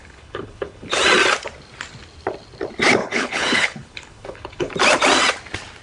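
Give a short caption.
Cordless drill-driver backing screws out of a subwoofer cabinet's metal panel, in about a dozen short runs with pauses between.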